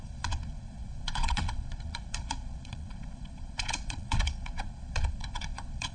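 Typing on a computer keyboard: short irregular bursts of keystrokes with brief pauses between them.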